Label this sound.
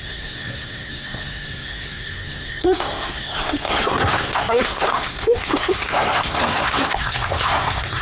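water splashing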